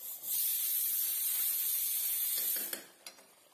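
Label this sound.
hiss, spatula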